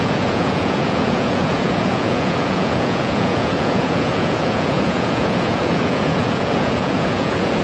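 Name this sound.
river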